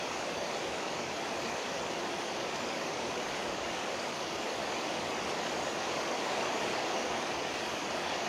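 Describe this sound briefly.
Steady tropical rain falling on trees and garden, an even hiss that holds at one level throughout.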